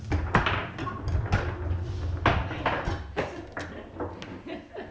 Humlebæk, Danmark - football table
Krogerup students playing on the football table at the bar